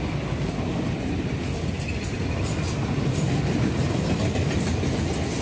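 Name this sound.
freight train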